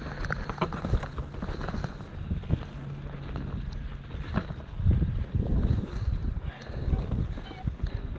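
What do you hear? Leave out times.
Mountain bike rolling down a rocky singletrack: tyre rumble and wind on the microphone, with a steady clatter of knocks and rattles as the bike goes over the stones.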